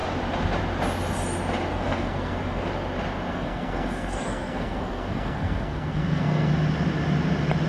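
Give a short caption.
Class 185 diesel multiple unit running slowly past.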